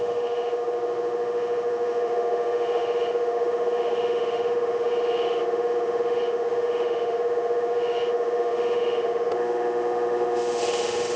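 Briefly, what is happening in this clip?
Electric motor of a lapidary polishing wheel running with a steady whine.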